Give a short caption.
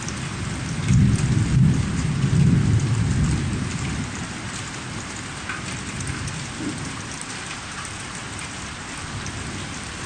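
Thunderstorm: steady rain falling, with rolls of thunder.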